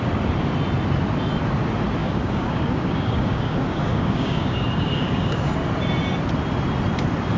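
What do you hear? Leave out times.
Steady low rumbling outdoor background noise, with scattered faint high chirps and ticks.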